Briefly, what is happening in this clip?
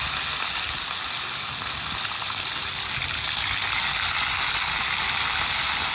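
Pigeon meat frying in hot oil in a skillet over a wood fire.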